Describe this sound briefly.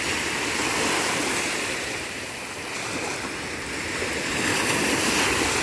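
Small sea waves breaking and washing up a pebble beach.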